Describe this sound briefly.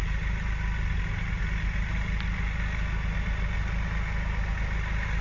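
Off-road 4x4 engine running steadily at low revs, a constant low drone with no change in speed.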